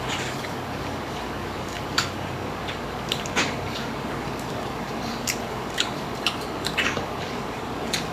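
A man chewing and eating grilled chicken by hand, with scattered short wet mouth smacks and clicks.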